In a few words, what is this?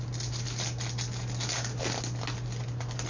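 card pack wrapper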